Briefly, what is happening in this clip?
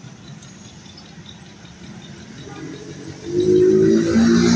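Road traffic: car and motorcycle engines running past.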